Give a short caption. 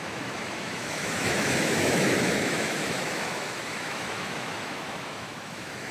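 Small waves breaking on a sandy beach.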